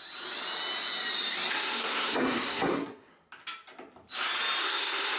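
Cordless drill-driver driving a stainless steel screw through a shower-rail wall bracket into a wall plug in a tiled wall, its motor whining. It runs for about three seconds, stops with a couple of short blips, and starts a second steady run about four seconds in.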